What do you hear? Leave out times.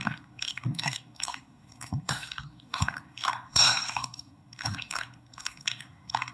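Metal spoon mixing raw prawns into thick green cafreal masala paste in a glass bowl: a quick run of short wet squelches, with a few sharp clinks of the spoon against the glass.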